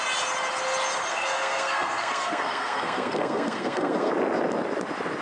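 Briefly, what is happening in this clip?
Twin electric ducted fans of a radio-controlled A-10 model jet whining in flight, the pitch stepping up and down with the throttle.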